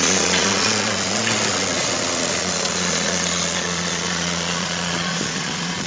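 The V8 engine of a three-wheeled monster truck chopper running at low speed as it drives by, a steady low engine note that lifts slightly at first and then eases down.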